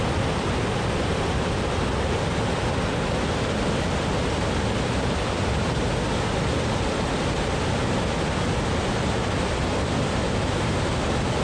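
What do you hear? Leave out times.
Loud, steady rush of fast-moving water, an even roar with no breaks or changes.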